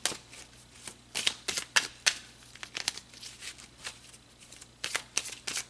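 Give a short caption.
Rider tarot deck being shuffled by hand.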